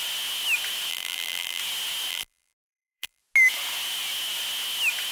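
Time-expanded (slowed-down) bat detector recording of bat echolocation calls, played twice: short downward-sweeping chirps over a steady high tone. A faint chirp comes about half a second in. The playback stops, then restarts with a loud chirp and a second faint one near the end.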